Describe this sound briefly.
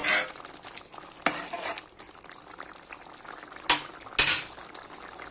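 A metal spoon stirring and scraping a thick tomato curry in a pan in irregular strokes.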